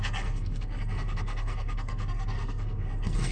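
A dog panting rapidly and steadily inside a car, over a low steady hum.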